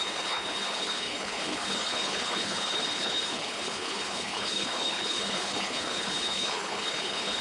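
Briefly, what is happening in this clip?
Handheld dog grooming dryer blowing steadily through a German Shepherd puppy's coat: a constant rush of air with a thin high whine from the motor.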